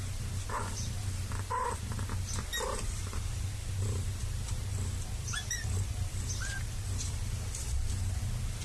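A kitten and its mother cat: a few short high mews and chirps, two of them rising in pitch, over a steady low purr.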